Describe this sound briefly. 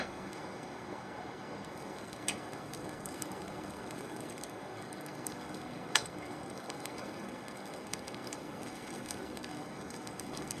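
Batter and filling sizzling steadily in hot bungeoppang (fish-shaped pastry) molds, with a few sharp metal clicks and knocks scattered through.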